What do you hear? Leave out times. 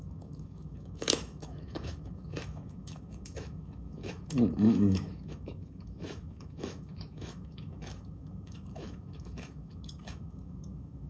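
Close-up chewing of raw salad: crisp crunches and wet mouth clicks as lettuce, cabbage and vegetables are bitten and chewed, with now and then the fork clinking against the glass bowl.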